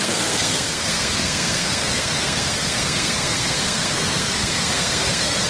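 Steady rushing of a waterfall, an even hiss that dips slightly in level about half a second in and then holds.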